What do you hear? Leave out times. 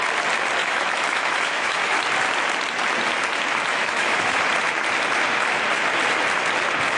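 Audience applauding steadily: a dense patter of many hands clapping that neither builds nor fades.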